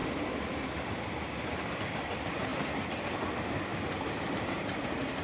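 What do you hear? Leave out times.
Freight train of tank-container wagons passing at speed on the next track.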